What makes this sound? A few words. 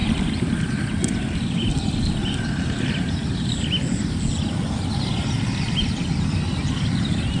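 whistling duck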